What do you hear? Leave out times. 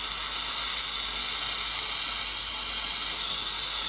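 Small oxy-fuel gas torch flame hissing steadily while heating a steel rivet for setting.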